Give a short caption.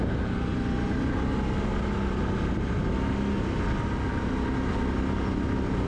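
Can-Am ATV engine running steadily under way at low speed.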